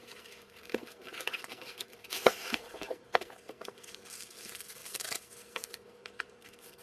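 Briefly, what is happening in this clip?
Plastic wrapping and packing foam crinkling and rustling as a plastic-wrapped tabletop melting furnace is handled and pulled out of its cardboard box.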